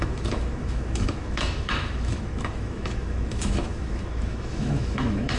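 A wooden spoon stirring in a steel stockpot, knocking against the pot in irregular clicks and clacks, the sharpest about one and a half seconds in.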